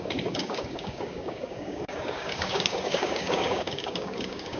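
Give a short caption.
Thunderstorm: thunder rumbling through steady rain noise.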